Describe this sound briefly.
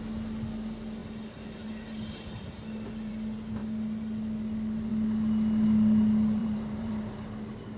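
Trains moving through a station.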